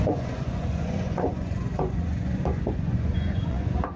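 Large knife chopping a raw tuna loin into chunks on a wooden cutting board: about six sharp, irregular knocks of the blade striking the wood, over steady background noise.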